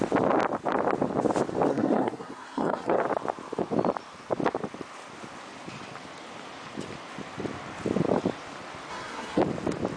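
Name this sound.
wind noise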